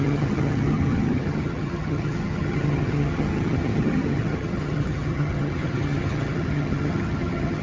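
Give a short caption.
Diesel engine of a LiAZ-5292.21 city bus, heard from inside the passenger cabin as the bus drives, over steady road noise. Its low hum rises and falls in pitch several times as the bus speeds up and slows.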